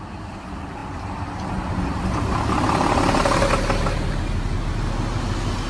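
A road vehicle passing by over a steady low rumble. Its sound swells to a peak about three and a half seconds in and then slowly fades.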